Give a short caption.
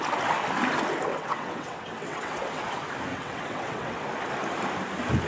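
Sea water sloshing and splashing around a small rowboat.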